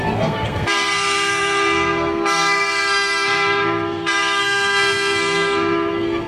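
Steam locomotive No. 29's whistle blowing one long blast of about five and a half seconds, starting about a second in: a steady chord with a hissy upper edge that dips twice.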